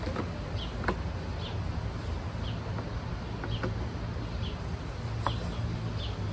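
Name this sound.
bird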